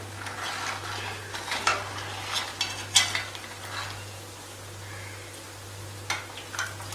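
Ribbon murukku frying in hot oil with a steady sizzle, while metal spoons scrape and clink against the pan as the fried pieces are lifted out.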